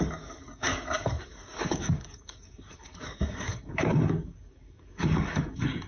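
Two cats scuffling in and around a cardboard box: irregular knocks and scrapes of paws and bodies against the cardboard and the wooden floor, the loudest about four seconds in as one cat leaps out of the box, then paws scrambling on the floor as they dash off.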